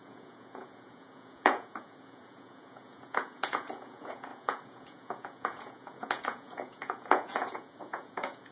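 Wooden pieces of a Nina Ottosson Dog Fighter puzzle toy clicking and knocking as a small dog shifts the sliding blocks and pegs to get at treats. One sharp knock comes about one and a half seconds in, then a busy run of light wooden clicks fills the second half.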